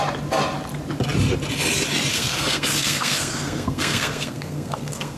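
Close-miked chewing of a soft eel sushi roll: quiet wet mouth sounds with faint clicks, and a soft rasping stretch between about one and a half and three seconds in.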